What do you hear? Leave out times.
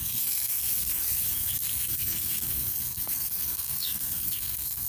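Steady outdoor background noise, a low rumble under a high hiss.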